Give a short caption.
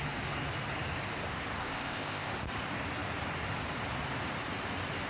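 Steady rushing of river water churning over rocks, mixed with traffic noise from the road bridge overhead.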